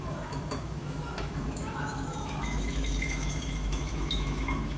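Dilute hydrogen peroxide poured from a beaker into a glass Erlenmeyer flask: a faint trickle of liquid with a few light clicks.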